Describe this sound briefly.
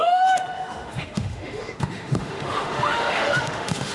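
Indoor volleyball court sounds.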